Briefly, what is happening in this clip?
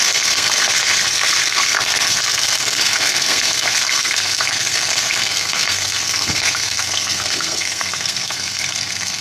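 A freshly added batch of potato sticks frying in oil in a frying pan: a dense sizzle with many small crackles and pops that slowly grows quieter.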